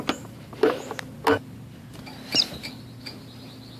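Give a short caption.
Caged orange-cheeked waxbills and a society finch giving very high, thin chirps in quick little runs, with a few louder sharp clicks scattered through.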